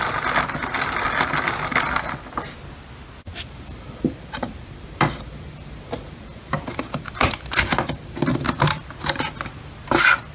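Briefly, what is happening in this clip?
Plastic Lego locomotive wheels and side rods turning on a bed of Lego tread links as a hand pushes the engine along.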